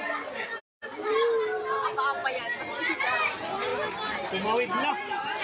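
Crowd of people talking and calling over one another in overlapping chatter. The sound cuts out completely for a moment just after half a second in.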